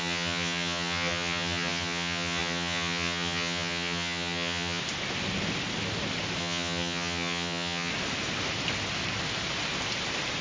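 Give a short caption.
Thunderstorm: rain falling steadily throughout.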